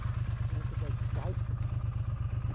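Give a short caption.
Triumph Speed Twin 900's parallel-twin engine idling steadily with the motorcycle at a standstill.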